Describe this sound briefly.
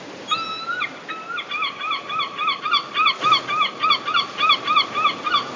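Gulls calling: scattered single cries.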